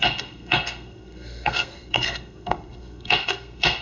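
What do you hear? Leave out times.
Small kitchen knife slicing black olives into rings on a plastic cutting board.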